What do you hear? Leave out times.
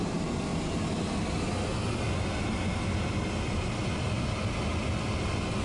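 Steady rushing drone of an airliner in flight, engine and airflow noise heard inside the cabin lavatory, with a low hum underneath.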